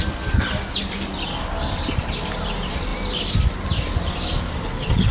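High chirping calls repeating irregularly, about one or two a second, over a faint low rumble and a few soft knocks.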